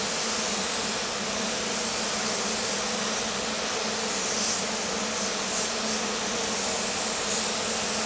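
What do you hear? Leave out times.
Gravity-feed paint spray gun hissing steadily as compressed air atomises paint, over a constant buzzing hum.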